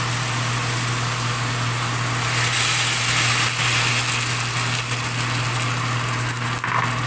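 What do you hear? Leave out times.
Chicken livers, carrots and onions sizzling in a stainless steel pan while a spatula stirs them, with scattered clinks and scrapes of the spatula on the pan.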